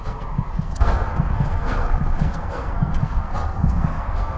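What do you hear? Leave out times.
A cyclist's hard, heavy breathing while pedalling uphill, picked up close by a chest-worn lavalier mic, over a steady low rumble of wind on the microphone. Irregular clicks and knocks from the bike come through.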